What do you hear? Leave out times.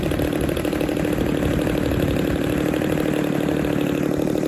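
Large radio-controlled aerobatic plane's propeller engine idling on the ground.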